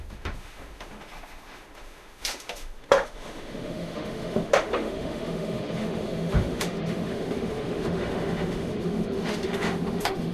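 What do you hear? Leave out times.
Kitchen clatter of dishes and cutlery: scattered knocks and clinks.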